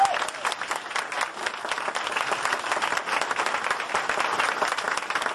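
Audience applauding, steady and dense throughout.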